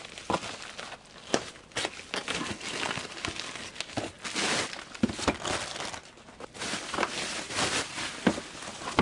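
A plastic mailer bag being torn open and its bubble-wrap lining handled, a continuous crinkling and crackling of plastic with many sharp crackles. The loudest patches come about halfway through and again near the end.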